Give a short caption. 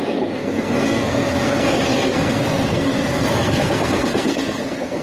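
Double-stack intermodal well cars rolling past: a steady rumble of steel wheels on rail with rhythmic clicking as the wheels cross rail joints, the loudness dipping briefly now and then between passing cars.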